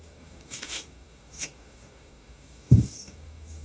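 Plastic tablet-weaving cards clicking and rustling against each other as the pack is turned by hand, with a few soft clicks, then a sharper knock about three seconds in.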